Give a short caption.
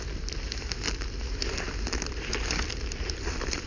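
Dry grass and brush stems rustling and crackling as a walker and a leashed wolf push through tall dry grass, with many irregular sharp crackles over a steady low rumble.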